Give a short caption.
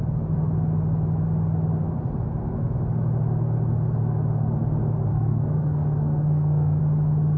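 Car engine and road noise droning inside the cabin while driving at speed.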